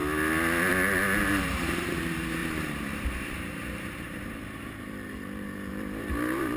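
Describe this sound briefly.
Honda CRF150R's single-cylinder four-stroke engine revving up and falling back over and over as the dirt bike accelerates and eases off round a motocross track, heard close up from a camera on the bike.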